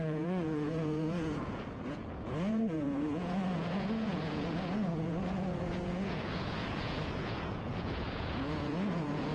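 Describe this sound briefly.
Yamaha YZ 144 two-stroke motocross engine revving up and down repeatedly as the bike is ridden around a dirt track, heard from the rider's helmet camera.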